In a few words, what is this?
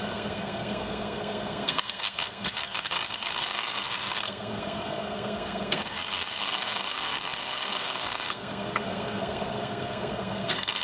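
welder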